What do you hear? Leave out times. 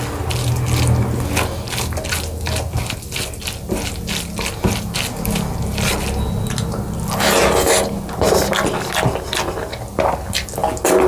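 Fingers mixing cooked basmati rice into chicken curry gravy on a plate, close to the microphone: many small sticky clicks and squelches, with chewing between handfuls.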